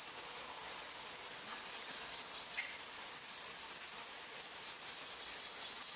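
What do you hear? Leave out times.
Insects trilling steadily outdoors in one high-pitched, unbroken note.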